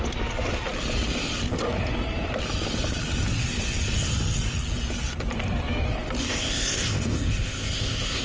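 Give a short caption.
Trail-riding noise of a YT Decoy electric mountain bike on singletrack: wind rushing over the camera microphone, tyres on dirt, and the bike rattling over bumps, with a few sharper knocks.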